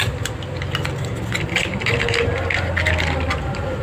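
Scattered light clicks and taps of a plastic toy RC off-road car being handled, at an irregular pace.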